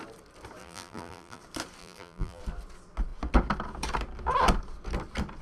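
Plastic shrink-wrap crinkling and crackling as it is stripped off a cardboard box. About halfway through come louder knocks and rustling as the box is handled against the table.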